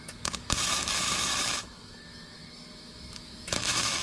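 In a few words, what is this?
welder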